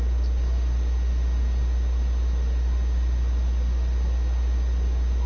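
A steady low hum that does not change and is the loudest thing throughout, over a faint even hiss.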